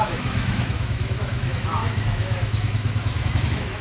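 A low, steady engine hum, with faint voices behind it.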